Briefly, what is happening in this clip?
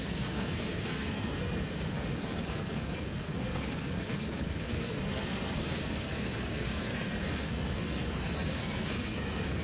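Freight train of tank cars (an oil train) rolling past close by: a steady, loud noise of steel wheels running on the rails, unbroken as car after car goes by.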